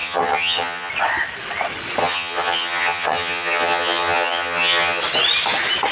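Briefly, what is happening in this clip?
Wooden spatula stirring and scraping sauce-coated fried potato strips in a frying pan, with many short clicks and scrapes against the pan over a steady sizzle of the sauce as it thickens with cornflour slurry on a low flame.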